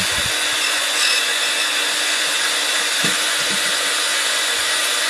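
Silca 007-A portable key duplicator running steadily, the even whir and hiss of its motor and spinning cutter.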